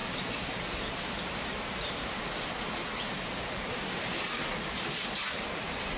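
Steady low background hiss, then from about four seconds in a few short rustles of a wrapping being handled.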